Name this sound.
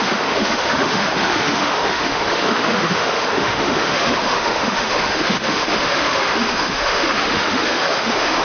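stream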